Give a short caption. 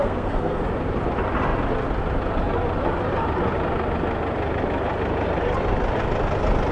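Low-speed city traffic: a Rolls-Royce Cullinan and a Mercedes Vito van moving off along the street, a steady engine and tyre rumble, with people's voices in the background.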